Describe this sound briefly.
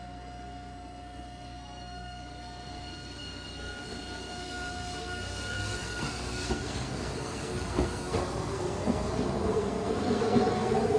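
Hiroshima Electric Railway 3900-series tram with a Toyo Denki hybrid-SiC VVVF inverter pulling away from a stop.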